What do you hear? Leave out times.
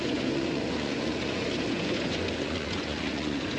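Adventure motorcycle engine running under way at fairly steady revs, with a continuous rush of wind and road noise over the camera.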